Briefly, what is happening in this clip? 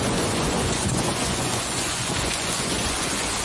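Steady rain falling.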